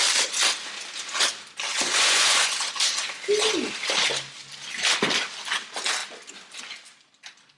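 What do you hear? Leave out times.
Packaging being handled and opened: irregular crinkling and rustling, with sharp clicks and knocks.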